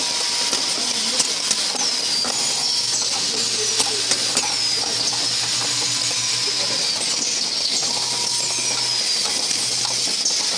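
An automated assembly line running: a steady machine hiss and drone with sharp clicks, and short high squeaks that fall in pitch about every second or so. A low hum starts about a third of the way in and cuts in and out.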